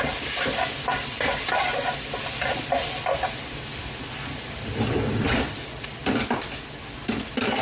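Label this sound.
frying food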